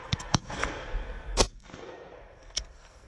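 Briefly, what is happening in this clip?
Shotgun shots, a dozen or so at irregular intervals, some close and loud and others fainter and farther off, each trailing away in a short echo.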